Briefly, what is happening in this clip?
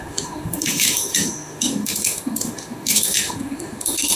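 Fresh lemon leaves being torn and crushed by hand: a faint scatter of small crackles and squishes.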